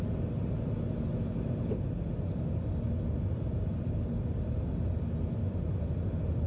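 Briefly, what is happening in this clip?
Airbus A320 cabin noise on approach, heard from a window seat beside the wing-mounted jet engine: a loud, steady low rumble of engine and rushing air, with a faint steady hum underneath.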